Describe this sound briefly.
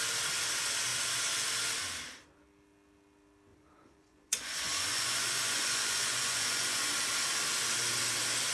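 Electric motor of a home-built Meccano model diesel locomotive whirring steadily through its drive.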